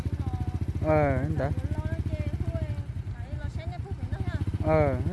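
Small underbone motorcycle engine idling with a steady, even putter. A voice speaks briefly twice over it.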